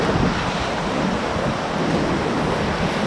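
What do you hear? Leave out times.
Whitewater rapids rushing and churning around a kayak running them: a steady roar of turbulent water with splashing, swelling slightly now and then.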